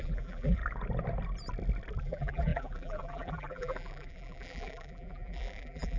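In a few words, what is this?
underwater water noise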